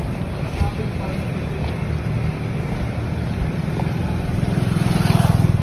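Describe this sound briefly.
Road traffic rumbling along the roadside.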